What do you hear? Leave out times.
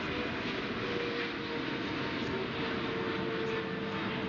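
Emirates Boeing 777-300ER's GE90 turbofans running on landing approach: a steady jet rumble with a faint whine that slowly falls in pitch.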